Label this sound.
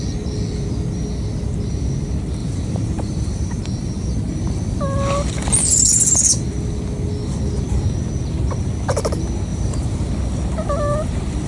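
monkey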